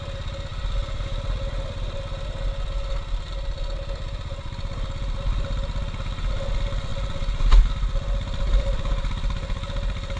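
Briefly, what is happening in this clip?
Royal Enfield Bullet's single-cylinder engine running at low road speed, with the bike clattering over a rough, rocky dirt track.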